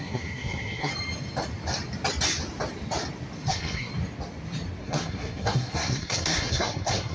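Vintage New York City Subway train passing through an elevated station at speed without stopping: steel wheels clacking over rail joints in a quick, irregular rhythm over a steady rumble. A faint, thin wheel squeal comes in briefly about half a second in.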